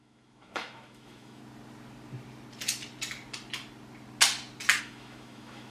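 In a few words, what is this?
air pistol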